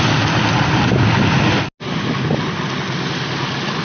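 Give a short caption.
Crew hauling a fishing net by hand on a boat at sea: a steady noise of the boat and sea water.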